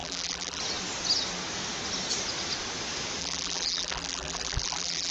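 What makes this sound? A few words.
bird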